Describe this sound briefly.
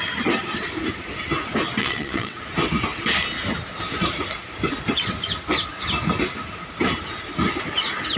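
Goods train of blue covered NMG wagons rolling slowly past, its wheels knocking irregularly over the rail joints.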